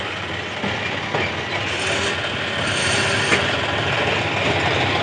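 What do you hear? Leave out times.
Diesel farm tractors running and driving past while hauling trolleys of soil, a steady engine drone.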